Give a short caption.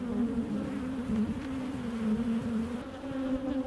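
Honey bees buzzing loudly en masse, a steady hum that wavers in pitch, from a colony stirred up while its hive is being worked: the keeper calls them mad. A few faint knocks as the wooden hive boxes are set in place.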